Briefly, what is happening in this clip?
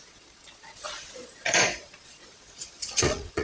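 Light knocks and clicks of kitchenware being handled on a countertop.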